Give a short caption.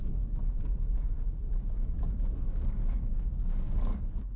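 Land Rover LR3 driving over a rough dirt track: a steady low rumble of engine and tyres, with frequent knocks and rattles from the bumpy ground.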